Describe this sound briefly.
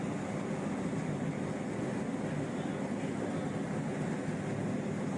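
Steady, loud drone of a tanker's machinery, an even rumbling hum with no change in level.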